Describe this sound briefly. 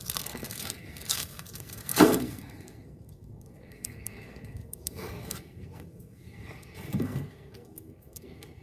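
Aluminum foil crinkling and crumpling as it is folded around a large cut of meat.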